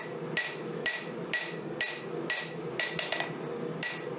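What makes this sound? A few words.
hammer on anvil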